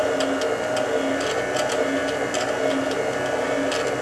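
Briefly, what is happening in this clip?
Rawmid planetary stand mixer running its fettuccine cutter attachment, a steady motor whir with a slight regular pulse as a sheet of pasta dough is cut into ribbons.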